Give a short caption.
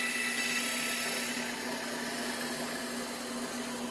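Bandsaw running with its blade cutting through wood.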